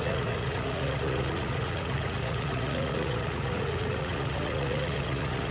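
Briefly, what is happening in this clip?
Tractor diesel engine running steadily at low revs while driving, heard close up from the tractor itself, with a fast even low pulse.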